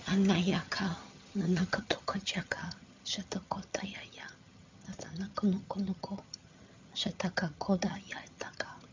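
A woman's soft voice uttering a run of short syllables that make no recognisable words, channelled light language.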